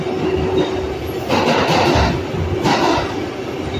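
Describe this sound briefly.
R142A subway train running: a steady hum over rumbling rail noise.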